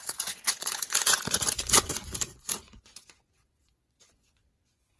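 Plastic cellophane wrapper of a football trading-card pack being torn open and crinkled in the hands, a dense crackling that stops about three seconds in.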